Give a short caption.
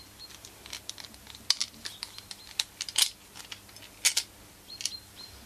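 Scattered light clicks and taps of small metal parts and tools being handled on a workbench, irregular and sharp, over a faint steady hum.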